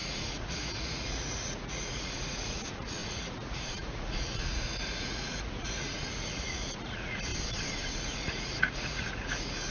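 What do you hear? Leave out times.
Aerosol can of Cover All protectant spraying in a long series of hissing strokes, each cut by a short pause as the nozzle is released and pressed again.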